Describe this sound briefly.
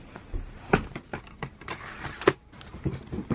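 Luggage being handled during packing: fabric bags rustling.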